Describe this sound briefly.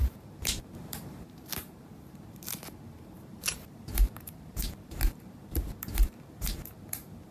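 Lego Technic plastic parts being snapped together by hand.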